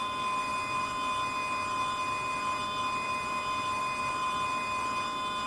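A steady, unchanging whine made of several fixed tones, the strongest at a middle pitch with fainter ones higher up.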